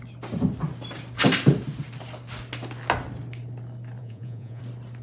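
A few knocks and clicks of a plastic motorcycle helmet and small mounting parts being handled on a table, the loudest about a second in, over a steady low hum.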